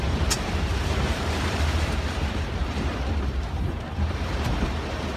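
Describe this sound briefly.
Heavy rain hitting a car's roof and windshield, heard from inside the cabin, over a steady low rumble from the car.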